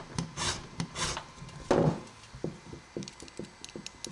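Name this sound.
file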